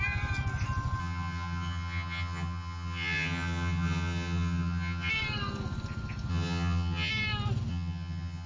Soundscapes > Urban
Rural Afternoon with Cat and Wind Chimes -Ganghwa island, Korea
UID: KR-GANGHWA-20251120-1620-002 Recorded in Dojang-ri, Ganghwa Island, Korea. This rural afternoon soundscape features wind chimes ringing in front of a small bookshop, a postman passing by on a motorbike delivering letters, a curious cat approaching the recorder, distant dogs barking, birds singing, and the steady rhythm of a carpenter repairing a nearby house, with an airplane flying overhead. 강화도 도장리에서 기록한 시골 마을의 오후 소리풍경이다. 책방 앞에 걸린 풍경이 바람에 울리고, 우편배달부가 오토바이를 타고 편지를 배달하며 지나간다. 녹음기에 호기심을 보이는 고양이가 다가오고, 멀리서 들려오는 개 짖는 소리와 새들의 지저귐, 그리고 목수가 집을 고치며 만들어내는 규칙적인 리듬 위로 비행기가 하늘을 가로질러 지나간다.
village, dogs, ganghwa, cat, wind-chimes, carpenter, rural, field-recording, postman, korea, ambience, birds, motorbike, afternoon, airplane